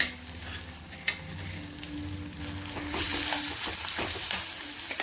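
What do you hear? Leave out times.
Spiced mashed-potato filling sizzling in oil in an aluminium kadhai while a metal spoon stirs it, scraping and clicking against the pan.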